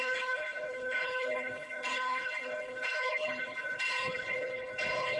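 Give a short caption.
A single church bell tolling, struck over and over at a steady pace with each stroke ringing on into the next.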